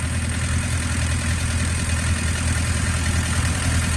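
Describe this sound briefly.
Diesel tractor engines running steadily under load while plowing.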